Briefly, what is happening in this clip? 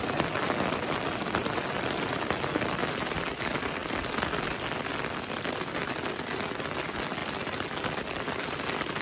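Steady rain falling on wet ground, plants and pavement: a constant, even patter of raindrops.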